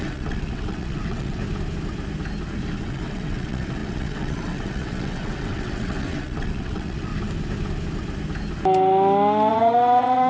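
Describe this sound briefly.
A Żuk fire van's engine running steadily at idle.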